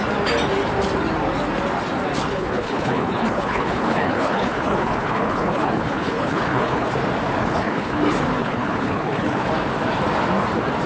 Naschmarkt Stand, Linke Wienzeile, Wien, Österreich - along the cafe & restaurant side
naschmarkt: walk along the cafes & restaurants side, people sitting outside in the spring sun
9 February, 15:11